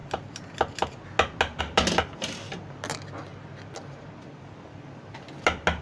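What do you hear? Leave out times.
Clusters of light clicks and taps from the plastic barrel and parts of a P60 toy BB gun being handled and worked to free a jammed 6 mm BB.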